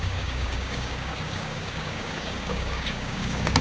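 Steady background noise with a low hum, and a few light clicks near the end as the circuit board is handled.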